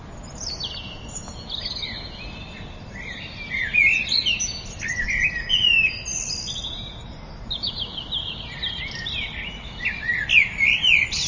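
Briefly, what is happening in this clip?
Several songbirds singing and chirping, with overlapping varied phrases, over a faint low background rumble.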